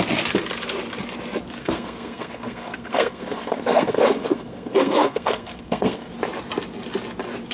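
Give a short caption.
Hands rummaging through packaging in a cardboard box: plastic bags and paper envelopes rustling and crinkling, with a few sharp clicks and knocks from hard sunglasses cases being handled.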